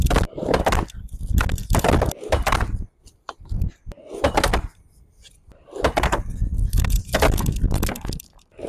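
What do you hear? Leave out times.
Skateboard rolling and clattering on a plywood quarter pipe: wheel rumble on the wood, with loud knocks and slaps as the board hits the ramp and the rider lands or bails. It comes as a run of short stretches that start and stop abruptly.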